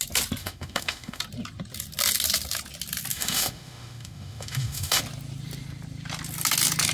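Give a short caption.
Dry brushwood twigs being gathered and broken by hand: a string of sharp snaps.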